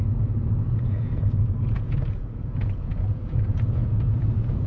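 Car driving, heard from inside the cabin: a steady, heavy low rumble of road and tyre noise. A few faint ticks run through it, and a sharp click comes near the end.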